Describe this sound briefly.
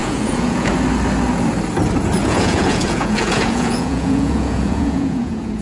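Garbage truck's diesel engine idling.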